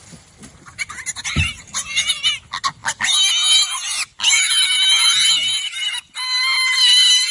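A piglet screaming in distress as it is caught and held down: loud, long, high-pitched squeals start about one and a half seconds in and go on with short breaks.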